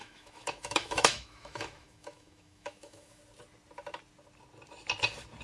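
Handling noise from an electrical cable being pulled and routed through an open street-light luminaire housing: scattered clicks and knocks as the cable and hands rub and bump against the housing and its metal gear plate, loudest about a second in and again near five seconds. A faint steady hum sits underneath.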